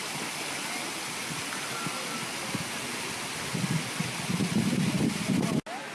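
Fountain jets splashing steadily into a stone basin, an even rushing of falling water. In the last two seconds a louder, uneven low rumble rises over it, and the sound then cuts off abruptly.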